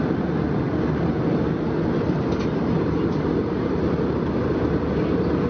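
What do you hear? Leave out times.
Airbus A320 cabin noise in flight: a steady, low rush of airflow and engine noise heard from a seat inside the economy cabin.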